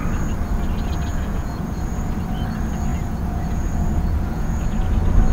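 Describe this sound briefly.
Rural outdoor ambience.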